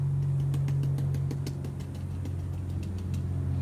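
A steady low machine hum, like an idling engine, with faint scattered clicks over it.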